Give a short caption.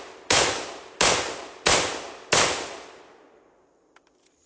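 AR-15 rifle with a 14.5-inch 5.56 NATO/.223 barrel firing semi-automatic, each shot sharp with a ringing echo tail.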